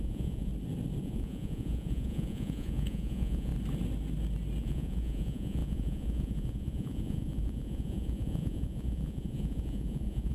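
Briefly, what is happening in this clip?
Cabin noise inside a Boeing 737-200 Advanced in flight: the steady, loud, deep sound of its Pratt & Whitney JT8D turbofan engines and the air rushing past the fuselage.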